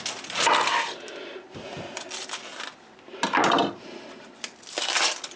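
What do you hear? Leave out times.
A chef's knife cutting the ends off a red onion against a wooden cutting board.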